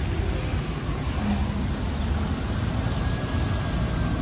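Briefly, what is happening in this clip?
Steady hiss of rain with city traffic on wet streets, vehicles running past in a low rumble.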